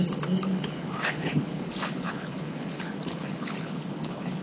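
Ring-pull tin of coconut cream being opened and tipped over a bowl: a scatter of small metallic clicks and snaps in the first couple of seconds.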